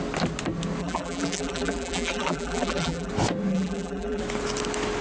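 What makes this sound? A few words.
convertible top latch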